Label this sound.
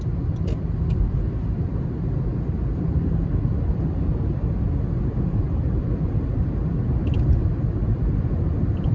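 car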